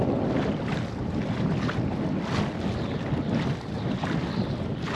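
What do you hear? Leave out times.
Strong wind buffeting the microphone over choppy water, with irregular splashing and sloshing as a wader moves quickly through the water.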